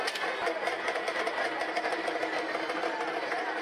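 Crowd noise: many voices talking and calling out at once over a steady din.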